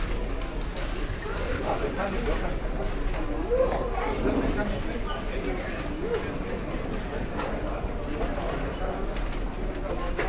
Rødby, Denmark - Fehmarn Belt ferry
On the Femern Bælt, a strait separating Germany (town Puttgarden) to Denmark (town Rødby). The link is made by a ferry. Walking into the boat, some various sounds of the rooms. All the bottles placed in the shops vibrate !
18 April 2019